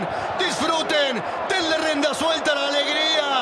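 A man's excited, shouted commentary running on without a break, with some long drawn-out cries.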